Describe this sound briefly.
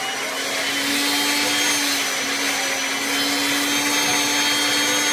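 Vacuum cleaner motor running steadily with a humming whine while its hose nozzle is worked over a cat.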